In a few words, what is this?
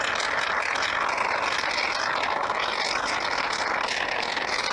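spray foam can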